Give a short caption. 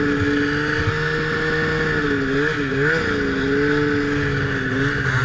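Snowmobile engine running under the rider, its pitch rising and falling again and again as the throttle is worked.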